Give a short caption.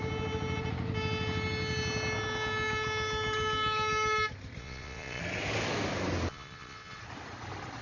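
Single-cylinder diesel engine of a three-wheeled công nông farm truck loaded with crushed stone, thudding steadily.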